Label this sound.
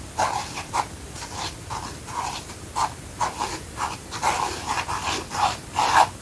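sponge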